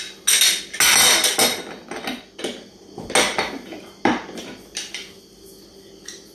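A handheld hinged citrus squeezer clicking and knocking as it is opened, loaded with fruit halves and pressed, with knocks on the wooden board. The loudest are about a half to one and a half seconds in, then sparser clicks that thin out toward the end.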